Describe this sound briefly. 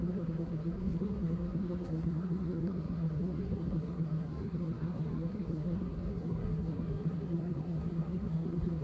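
Inside the cabin of an Airbus A320 taxiing, its two CFM56-5A3 turbofan engines at idle: a steady, even low hum mixed with cabin air noise.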